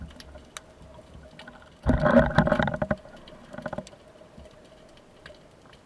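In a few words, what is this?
speargun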